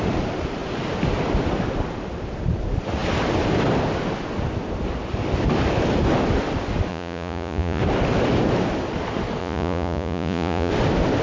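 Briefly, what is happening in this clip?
Waves washing onto a beach.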